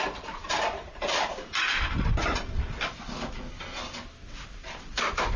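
Plates and dishes clinking and clattering as they are handled and stacked: a run of separate knocks, the loudest about one and a half seconds in and another near the end.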